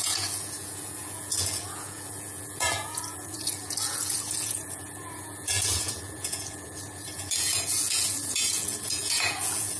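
Steel spoon stirring rice, peas and water in an aluminium pressure cooker, clinking and scraping against the pot at irregular moments.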